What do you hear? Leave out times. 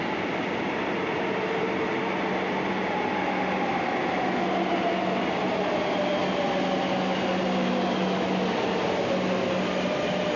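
Electric metro trains running through an underground station.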